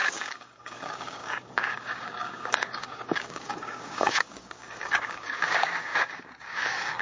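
Tall grass, green blades and dry stalks, brushing and scraping against the helmet camera and gear as a person pushes through it: irregular rustling swells with a few short, sharp snaps.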